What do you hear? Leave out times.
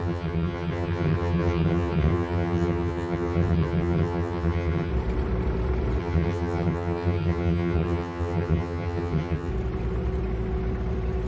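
Small excavator's diesel engine running steadily, heard from inside the cab as the machine travels across the yard, with a steady high tone over the engine note.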